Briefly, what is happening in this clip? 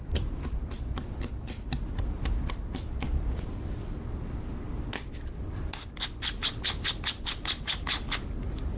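Close-up handling of makeup tubes and pens over clear slime: scattered sharp clicks and taps over a low rumble.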